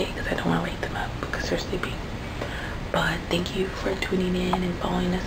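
A woman's voice speaking softly, words too quiet to make out.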